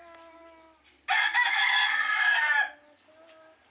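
A rooster crowing once, a loud, harsh call about a second and a half long that starts a little over a second in.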